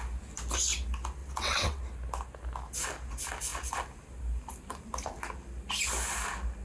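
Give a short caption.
Trigger spray bottle misting water onto a cockatiel bathing in a shallow tub.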